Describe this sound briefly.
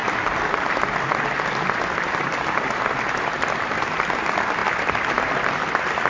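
A large audience applauding steadily, a dense, continuous clapping that keeps an even level throughout, as the orchestra takes its bows.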